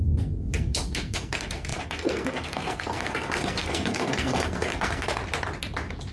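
A small audience clapping. A few separate claps about half a second in build into steady applause, which dies away near the end.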